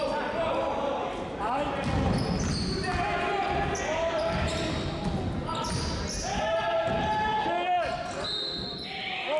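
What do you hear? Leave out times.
Basketball being dribbled on a hardwood court in a large, echoing hall, with sneakers squeaking and players and spectators calling out.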